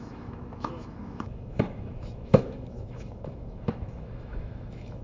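Tennis balls struck with rackets on a court: sharp pops at irregular intervals, the loudest about two seconds in, over faint background noise.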